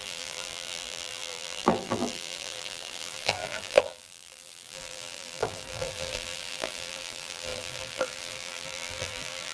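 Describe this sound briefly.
Sliced sausage sizzling in oil in a nonstick frying pan, with scattered sharp clicks as pieces drop in and are moved about.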